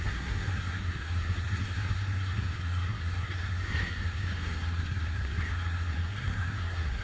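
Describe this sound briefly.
ATV engines running at slow riding speed, heard from on board a quad, with a steady low hum.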